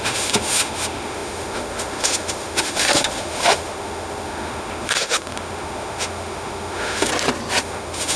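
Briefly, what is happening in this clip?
Handling noise from a handheld camera: scattered clicks and knocks as it is moved about, over a faint steady hum.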